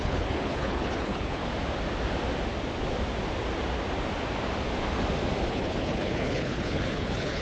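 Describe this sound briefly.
Waterfall rushing steadily, a dense even hiss of falling water with a low rumble beneath.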